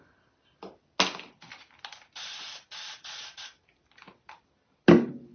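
Small craft supplies being handled on a table: scattered light clicks and knocks, two short hissing sounds in the middle, and a sharper knock near the end.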